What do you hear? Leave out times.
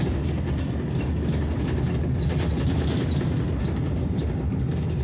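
Vehicle driving along a rough dirt road, heard from inside its open-sided cab: a steady low rumble of engine and tyres with frequent rattles and knocks from the bodywork.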